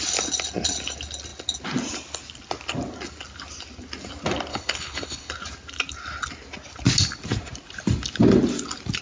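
Close-up crunching and chewing of small hard pretzels, heard as scattered short crackles, with a sharp louder knock about six and a half seconds in.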